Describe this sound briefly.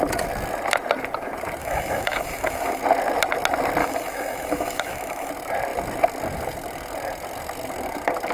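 Mountain bike riding fast down a dirt singletrack: tyres rolling over dirt with many sharp clacks and rattles from the bike.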